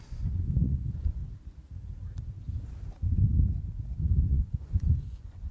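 Wind buffeting the microphone: a low, irregular rumble that swells and fades in gusts, with a couple of faint clicks.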